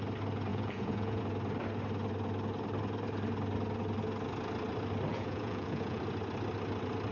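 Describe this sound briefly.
Heavy construction-machine diesel engine running steadily, a constant low drone with scattered faint clicks.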